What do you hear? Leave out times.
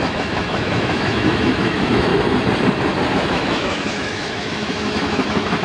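A freight train of hopper cars rolling past close by: steel wheels on rail making a steady, loud running noise laced with a rapid clickety-clack.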